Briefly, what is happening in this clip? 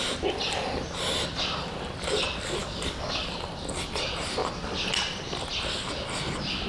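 Chewing and lip smacking as a mouthful of biryani is eaten, with fingers squishing and mixing the rice. The sound is a dense, irregular run of wet clicks and smacks.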